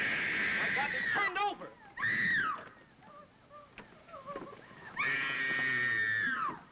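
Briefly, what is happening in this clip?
Old film soundtrack of a car crash.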